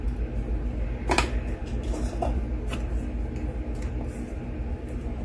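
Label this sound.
desk items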